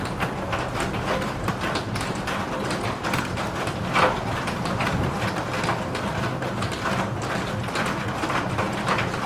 Maribor, Zitna ulica - rain drop percussion
rain drops percussion ensemble near the gymnasium, Zitna ulica. it started to rain this day, after weeks of heat.
(PCM D-50)